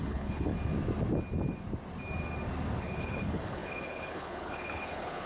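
New Holland LM7.42 telehandler's back-up alarm beeping steadily, a little more than once a second, over its diesel engine running as the machine reverses.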